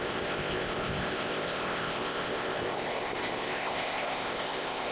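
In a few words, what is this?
flowing water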